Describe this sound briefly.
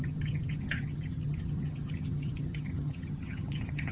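Norwegian Forest Cat eating from a ceramic bowl: faint, irregular small clicks of chewing and licking as it works the last of its food out of the bowl.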